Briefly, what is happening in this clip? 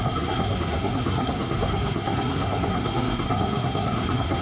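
Edesa front-loading washing machine spinning.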